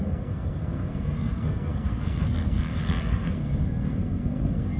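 Motocross dirt bike engines running and revving on the track, one of them coming nearer about two to three seconds in.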